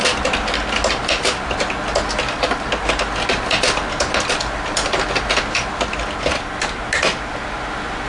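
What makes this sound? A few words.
clicking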